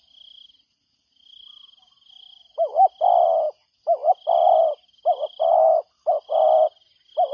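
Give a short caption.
Spotted dove cooing.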